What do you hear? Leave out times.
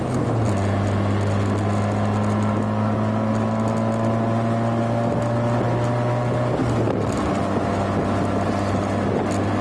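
Exhaust note of a 1.6-litre Mazda Miata's four-cylinder engine through a Flowmaster DBX muffler, heard from inside the cabin under partial throttle.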